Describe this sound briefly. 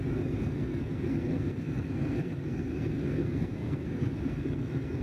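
Steady cabin noise of an Airbus A320 in flight, heard inside the cabin at a window seat over the wing: engines and airflow making a loud, even low rumble with a faint hum above it.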